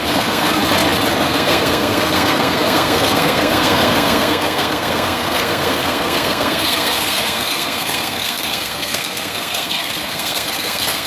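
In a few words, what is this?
fertilizer grinder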